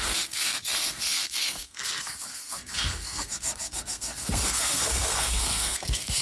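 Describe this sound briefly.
Damp, soapy terry washcloth scrubbing a leather saddle in quick back-and-forth strokes, a wet rubbing of cloth on lathered leather to work out caked sweat and dirt.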